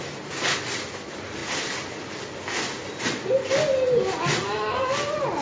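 Soft rustling or handling noises about once a second, then from about halfway a high-pitched voice in long, drawn-out sounds.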